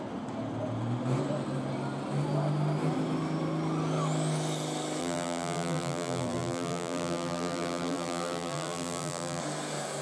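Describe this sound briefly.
Diesel pulling tractor at full throttle, dragging a weight-transfer sled.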